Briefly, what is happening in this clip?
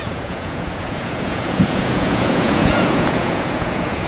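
Sea waves washing and breaking against shore rocks, with wind on the microphone.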